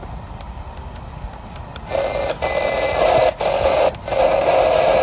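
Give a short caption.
CB radio receiver audio through a speaker while an unmodulated FM carrier is tuned in with the clarifier.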